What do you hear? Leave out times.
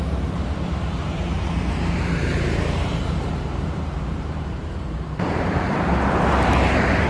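Road traffic: a steady low rumble, with a string of vehicles passing one after another, each swelling and fading away.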